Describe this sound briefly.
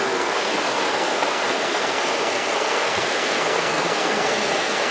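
Creek water spilling over a low pile of rocks: a steady rush of flowing water.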